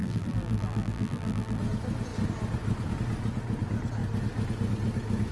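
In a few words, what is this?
motorcycle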